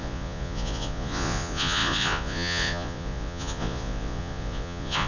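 Computer keyboard keys tapped in a few short clusters of clicks, over a steady low hum.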